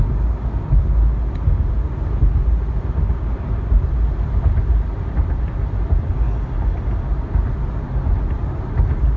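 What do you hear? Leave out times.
Road noise heard from inside a moving car: a steady low rumble of tyres and engine.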